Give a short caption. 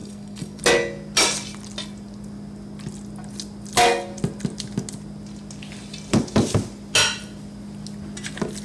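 A spoon knocking and clinking against a dish as the ricotta cheese mixture is spooned onto lasagna noodles: several sharp knocks in small clusters, some ringing briefly, over a steady low hum.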